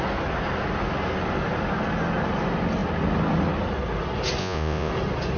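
Steady street traffic noise: a continuous rumble of vehicle engines with a low hum, at an even level throughout.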